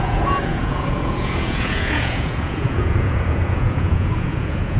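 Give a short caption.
City street traffic: cars and motorcycles driving past one after another over a steady engine rumble.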